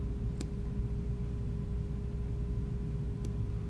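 A faint single snip of fine fly-tying scissors trimming off excess CDC feather butts about half a second in, with another faint click near the end, over a steady low hum.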